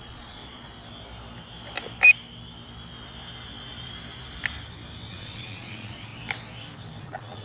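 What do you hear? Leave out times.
Small budget quadcopter (Holy Stone HS110W) flying, its propellers making a high whine whose pitch wavers up and down as the motors work against the wind. Scattered sharp clicks.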